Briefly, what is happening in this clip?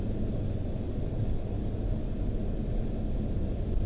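Steady low road and engine rumble inside the cabin of a car driving at speed.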